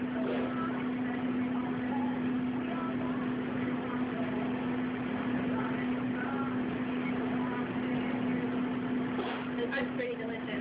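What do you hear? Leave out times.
Steady machinery hum and noisy rush of restaurant kitchen equipment.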